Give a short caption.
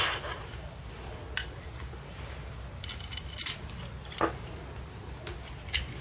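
Small metal parts handled on a tabletop while a black metal pan-and-tilt servo bracket is put together: scattered light clicks and clinks of screws, nuts and bracket plates.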